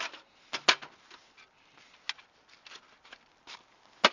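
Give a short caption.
A small snow shovel scooping and scraping packed snow.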